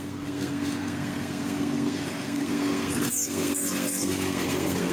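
Three short, high-pitched squeals from a young macaque, each sliding downward, about three to four seconds in, while monkeys grapple. A steady motor hum runs underneath throughout.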